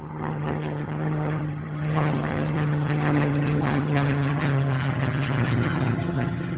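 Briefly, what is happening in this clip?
Propeller-driven aircraft engine drone that grows louder.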